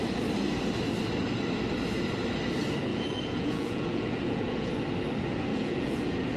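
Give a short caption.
KRL Commuterline electric commuter train running past close by, its wheels rumbling steadily on the rails. In the later part come repeated clicks over the rail joints.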